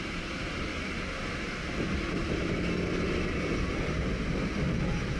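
A double-headed steam train of GWR 4-6-0s, 5029 Nunney Castle and 4936 Kinlet Hall, running, heard from beside a carriage. Exhaust, wheel and rail noise and the rush of air blend into a steady din.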